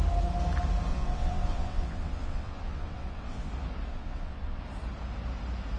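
British Rail Class 70 diesel-electric locomotive running light engine and pulling away, its V16 diesel engine giving a heavy low rumble with a steady whine. The whine fades out about one and a half seconds in, and the rumble grows fainter as the locomotive draws off.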